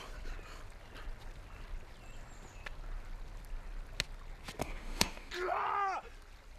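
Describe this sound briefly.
A wounded man gasping and crying out in anguish: ragged breaths.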